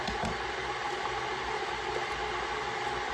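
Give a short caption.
Steady rushing noise with a low hum under it.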